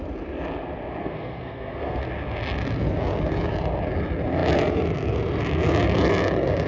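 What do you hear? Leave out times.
Fighter jet flying past overhead.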